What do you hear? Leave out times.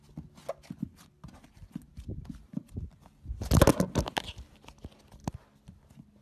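Green slime being pressed and poked by hand on a flat surface, giving a stream of small sticky clicks and crackles.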